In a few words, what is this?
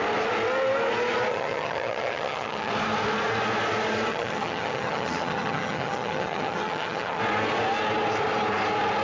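race car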